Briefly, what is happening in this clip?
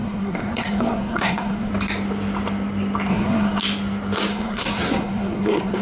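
Close-up eating sounds of rice and chicken eaten by hand: chewing and lip smacks, with fingers scraping and tapping on a stainless steel tray, heard as many short sharp clicks over a steady low hum.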